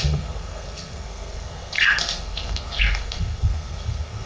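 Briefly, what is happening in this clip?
Budgerigar giving short chirps throughout, mixed with the light clicks and knocks of the small plastic cap it noses along the hard floor.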